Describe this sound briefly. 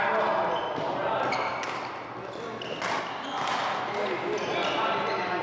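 Badminton rackets hitting a shuttlecock during a doubles rally in a large sports hall.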